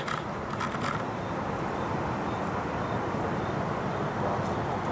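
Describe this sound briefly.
A steady low rumble of running machinery.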